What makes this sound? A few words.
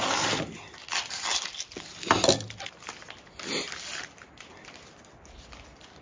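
plastic packaging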